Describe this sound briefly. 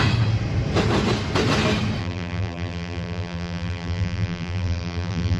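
The last empty cars of a CSX intermodal freight train roll past, their wheels clacking in quick groups.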